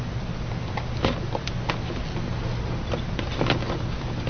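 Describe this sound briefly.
Cat 5e cable being pushed by hand through a drilled hole in a wooden top plate: light rustling and scraping with scattered small clicks, over a faint steady low hum.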